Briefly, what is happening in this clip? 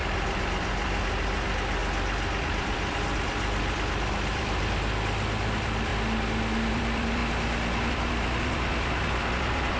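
Lorry on the move, heard from under its chassis by the front wheel: a loud, steady rumble of tyres on the road, engine and wind noise.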